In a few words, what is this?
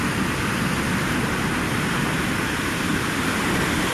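ocean waves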